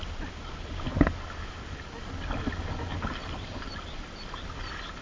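Kayak paddling on calm water: soft paddle strokes and drips at a low level, with one sharper knock about a second in.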